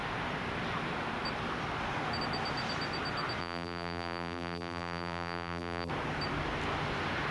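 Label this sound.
traffic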